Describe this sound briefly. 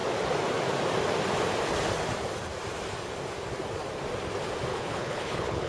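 Sea surf.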